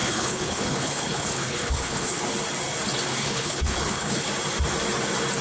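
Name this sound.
shower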